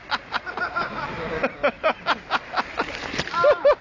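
Hard laughter in quick breathy bursts, about four a second, turning into a few voiced 'ha-ha-ha' cries near the end.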